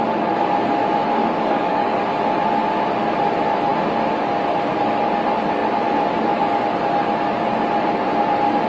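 Steady hiss with a constant mid-pitched hum running through it, unchanging, with no knocks, clanks or other distinct events.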